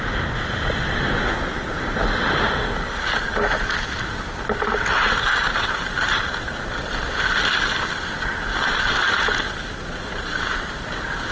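Skis swishing and scraping over packed snow during downhill turns, swelling and fading in surges every second or two, with a few sharp knocks between about three and five seconds in.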